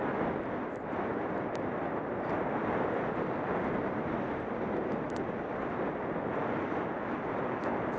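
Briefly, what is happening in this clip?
Steady rush of wind on the microphone, mixed with skis sliding over snow during a downhill run, with a few faint small clicks.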